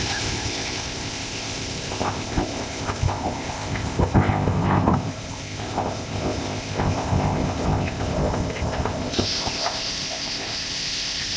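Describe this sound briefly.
Hyundai 215 hydraulic excavator's diesel engine running as the machine works, with louder surges now and then.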